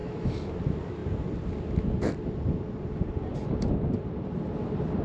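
Steady outdoor background rush, even and unbroken, with a few faint clicks.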